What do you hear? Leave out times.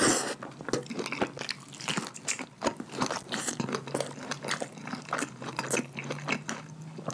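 Close-up wet chewing and lip smacking of kielbasa sausage dipped in cheese sauce, and of lasagna: a dense run of sticky mouth clicks and squelches.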